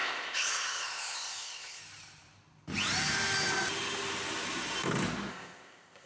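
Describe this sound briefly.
Power drill driving screws into a wooden cabinet's side board in short runs, with knocks of wood around them.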